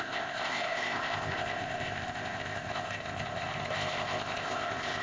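3D-printed pulse motor running, its rotor spinning fast on a steel shaft between magnetic end bearings: a steady mechanical hum with a rapid fine rattle.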